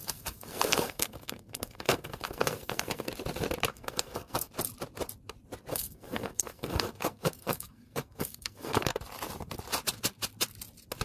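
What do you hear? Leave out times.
Packaging crinkling and rustling while granola, nuts and cacao nibs are poured and sprinkled into a glass bowl, with small pieces clicking against the glass.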